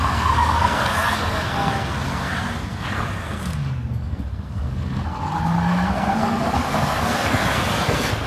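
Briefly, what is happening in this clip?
Pickup truck doing donuts.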